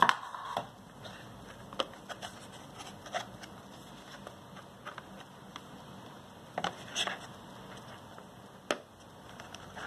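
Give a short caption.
Cardboard box and plastic packaging being opened and handled.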